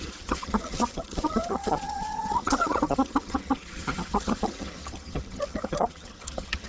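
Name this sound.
chicken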